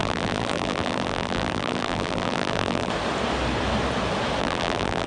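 Fast-flowing river water rushing steadily over and below a small weir: a constant, even noise of strong current.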